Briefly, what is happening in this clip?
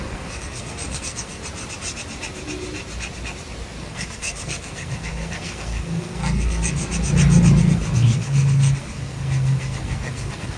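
Coloured pencil rubbing faintly across workbook paper as a shape is shaded in.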